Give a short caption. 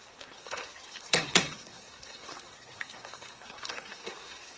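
Pot of chicken soup simmering on a gas stove, turned down low to soften the vegetables: a steady fizzing and popping of small bubbles.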